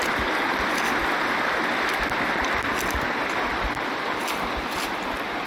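Shallow creek running over flat rock ledges and small riffles: a steady rushing of water, with a few faint clicks.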